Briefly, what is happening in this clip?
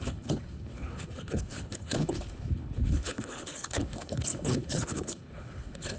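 A screwdriver scraping and picking crumbly old styrofoam insulation out of a pop-up camper's roof panel, a steady run of quick, irregular scratches and clicks.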